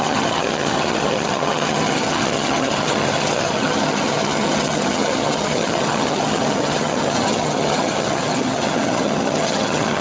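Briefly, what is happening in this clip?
Royal Navy Westland Sea King search-and-rescue helicopter hovering close by: loud, steady rotor and twin-turboshaft engine noise with a steady whine running through it.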